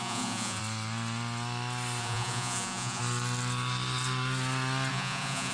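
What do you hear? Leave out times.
Backpack brush cutter's small petrol engine running at high speed while its blade cuts thick grass. The pitch wavers slightly and dips briefly a few times as the cutter meets the growth.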